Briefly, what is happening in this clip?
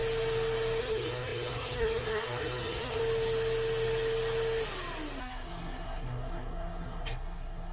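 Harbor Freight disc sander running with a shop vac hooked to it for dust extraction, a steady whine as poplar frame ends are sanded.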